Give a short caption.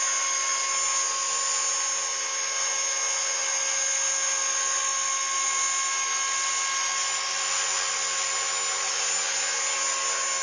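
EXI 450 SE electric RC helicopter (450-size T-Rex clone) hovering: a steady high-pitched whine from its electric motor and gears over the rotor noise.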